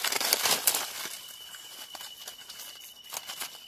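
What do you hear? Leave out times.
Dry leaf litter rustling and crackling underfoot and under hands on a forest floor.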